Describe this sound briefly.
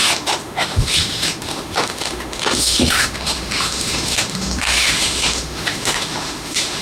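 Packaging wrap being pulled and torn off a parcel by hand.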